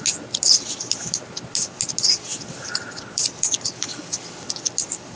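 Metal knitting needles clicking against each other as stitches are worked, in irregular sharp ticks about three a second, with a soft rustle of yarn.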